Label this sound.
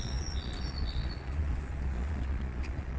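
songbird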